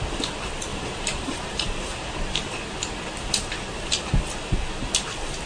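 Someone eating rice and fish curry by hand: irregular wet clicks of chewing and lip smacks, with a couple of soft knocks of fingers working rice on a steel plate.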